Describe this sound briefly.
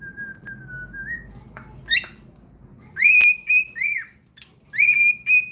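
Cockatiel whistling a long run of short, arching notes in quick groups of two or three.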